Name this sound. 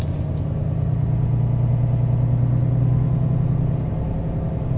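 vehicle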